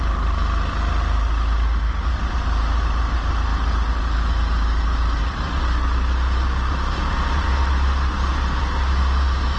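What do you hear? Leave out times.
Go-kart engine running at racing speed, picked up by an onboard camera, with heavy wind rumble on the microphone. The engine's pitch shifts a little now and then.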